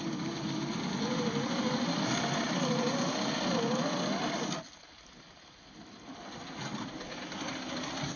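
Electric motor and geared drivetrain of a 1/10 scale RC crawler whining, the pitch rising and falling with the throttle. The whine drops away suddenly about five seconds in, then comes back more quietly.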